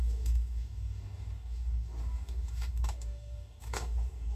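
A kitchen knife cutting through a plucked hen's leg joints, giving a few sharp clicks and cracks, over a low steady rumble.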